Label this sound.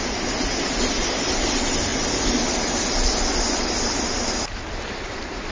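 sea surf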